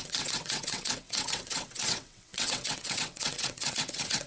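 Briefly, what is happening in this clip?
Manual typewriter keys clacking in a rapid, uneven run of keystrokes.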